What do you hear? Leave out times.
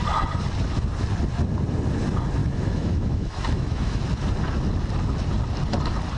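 Steady, heavy wind noise on the microphone of a camera aboard a sailboat under way.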